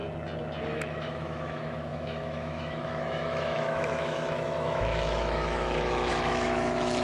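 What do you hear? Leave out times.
Little Toot biplane's engine and propeller droning as it flies by, growing louder as it approaches.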